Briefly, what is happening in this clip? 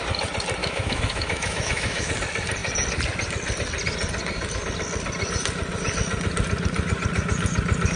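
Single-cylinder diesel engine of a homemade rice harvester built from a two-wheel hand tractor, running with a rapid, even beat.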